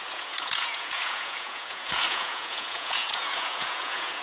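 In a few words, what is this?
badminton rally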